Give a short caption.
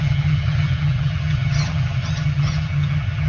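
Steady low engine hum running throughout.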